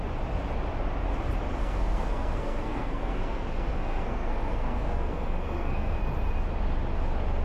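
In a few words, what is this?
traffic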